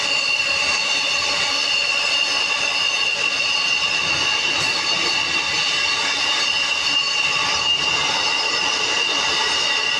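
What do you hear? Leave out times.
Container freight train wagons rolling past on the track: a loud, steady running noise from the wheels on the rails, with several steady high-pitched tones over it.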